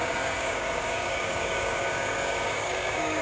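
Sailrite LSZ-1 Ultrafeed walking-foot sewing machine's motor running steadily at speed to wind a bobbin of bonded nylon thread, with the hand wheel clutch disengaged so only the bobbin winder turns. It is a steady, even whine that stops right at the end.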